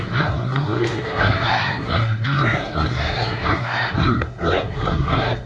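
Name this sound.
pig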